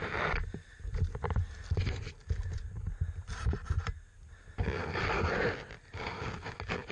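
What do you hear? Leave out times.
KTM 450 XC-F single-cylinder four-stroke dirt bike engine revved in short, irregular bursts with scraping, as the bike is wrestled up a rock ledge.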